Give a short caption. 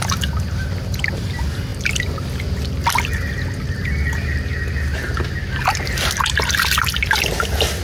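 A metal pipe digging and scooping through wet sand and shallow muddy water: irregular splashing, sloshing and dripping, over a low steady hum.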